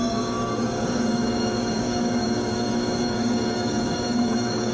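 AE 10DCA 10-quart commercial mixer's motor and gear transmission running steadily just after being switched on: an even hum with a higher whine above it.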